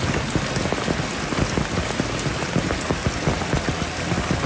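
Rain falling steadily, with many irregular drops striking a nearby surface.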